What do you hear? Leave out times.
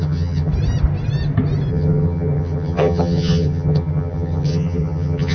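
Outdoor pier ambience: a steady low rumble runs throughout.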